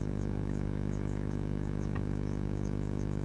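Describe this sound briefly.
Steady electrical hum with many overtones from the nest-box camera's audio, under faint high ticking.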